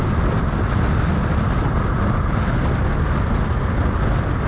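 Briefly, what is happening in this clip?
Steady rush of wind buffeting an action camera's microphone on a speed trike coasting fast downhill, with the rumble of its wheels rolling on asphalt underneath.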